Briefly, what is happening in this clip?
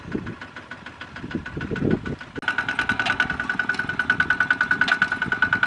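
Single-cylinder diesel engine of a two-wheel walking tractor chugging under load as it pulls a trailer heavy with rice sacks.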